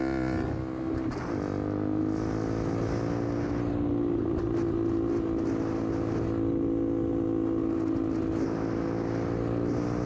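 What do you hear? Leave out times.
KTM Duke 125's single-cylinder four-stroke engine through a RadicalRacing aftermarket exhaust, heard from the bike.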